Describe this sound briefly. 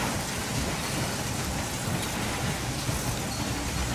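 Steady rushing noise with a heavy low rumble: wind buffeting the microphone on a moving carousel.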